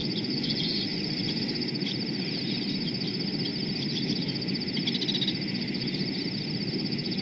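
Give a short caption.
Frogs calling in a continuous rhythmic chorus beside a river, under a steady high-pitched trill.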